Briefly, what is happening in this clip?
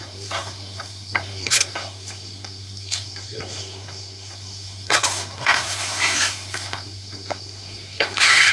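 Light knocks and clatter of a plastic cutting board, plates and fruit slices being handled on a kitchen counter.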